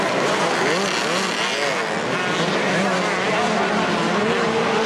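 Several motocross bike engines revving at once, their pitches overlapping as they rise and fall through the gears. Partway through, one engine settles into a steadier held note.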